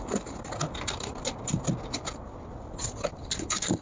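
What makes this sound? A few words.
foam board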